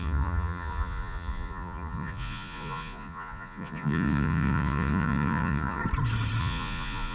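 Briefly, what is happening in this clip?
Scuba diver breathing through a regulator underwater.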